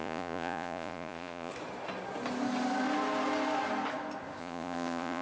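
Train rolling with clattering wheel clicks, then, about two seconds in, a narrow-gauge steam locomotive's chime whistle sounds several tones at once in two blasts, the second carrying on to the end.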